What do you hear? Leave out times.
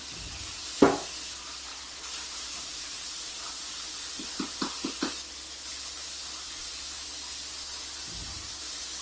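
Wooden louvered shutters unlatched and pushed open: a couple of clicks.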